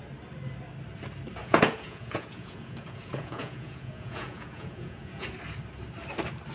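Corrugated cardboard box handled and opened by hand: a run of knocks and scrapes as the box is turned and its flaps opened, the loudest a sharp knock about one and a half seconds in. A steady low hum runs underneath.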